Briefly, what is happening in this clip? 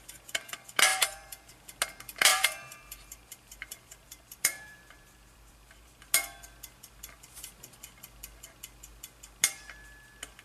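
Soviet AChS-1 aircraft cockpit clock's mechanical movement ticking fast and evenly, with about a dozen louder, sharp clicks at irregular intervals as its chronograph knobs are pressed.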